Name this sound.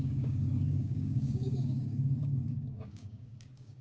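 engine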